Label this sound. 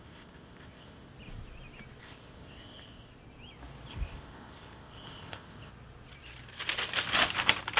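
aluminium foil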